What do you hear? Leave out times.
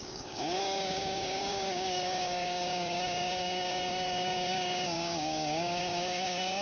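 Chainsaw idling.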